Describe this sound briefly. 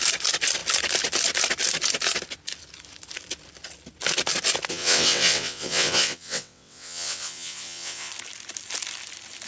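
Slime being squeezed and pressed by hand, including crunchy foam-bead slime.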